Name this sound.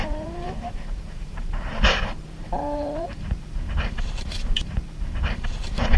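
chicken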